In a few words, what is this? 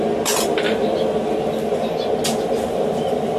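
metal tools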